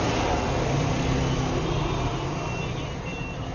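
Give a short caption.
Road traffic.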